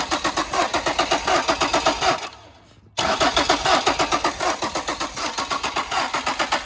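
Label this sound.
car engine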